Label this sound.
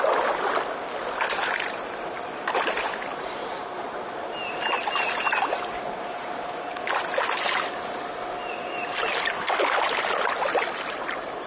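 water splashing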